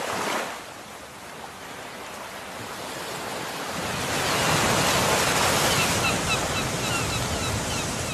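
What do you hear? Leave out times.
Ocean surf.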